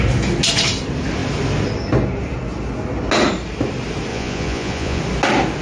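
Butcher's meat cleaver chopping through beef rib bones on a wooden chopping block: two loud chops about two seconds apart, with lighter knocks before and between them.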